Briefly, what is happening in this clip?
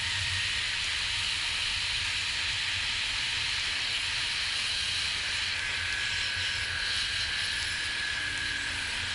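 Snowmobile engine running at speed with a heavy wind rush on the rider's camera.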